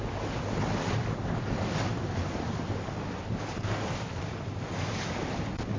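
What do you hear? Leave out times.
Wind buffeting the microphone aboard a moving excursion motor boat, in gusts, over the rush of sea water and a steady low hum from the boat's engine.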